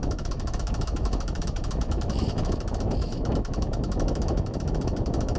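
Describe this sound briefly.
Boat motor running steadily while the boat trolls, a loud continuous rumble.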